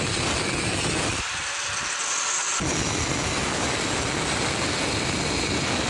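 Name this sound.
angle grinder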